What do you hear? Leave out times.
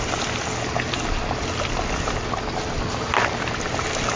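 Catfish pieces deep-frying in hot oil in a cast iron Dutch oven.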